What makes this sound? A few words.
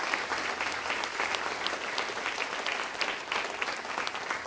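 applause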